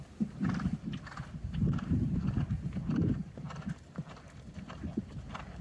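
Chestnut horse's hoofbeats cantering on a sand arena footing: a run of low thuds, the loudest about one and a half and two and a half seconds in.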